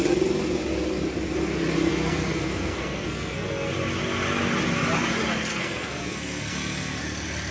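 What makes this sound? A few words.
vehicle engine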